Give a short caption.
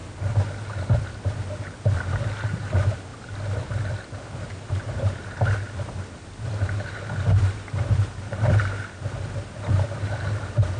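Water lapping and slapping against a kayak's hull as it is paddled across calm sea, with irregular low knocks and sloshes.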